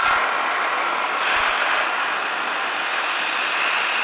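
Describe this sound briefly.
Oxy-fuel cutting torch hissing steadily as it cuts through steel.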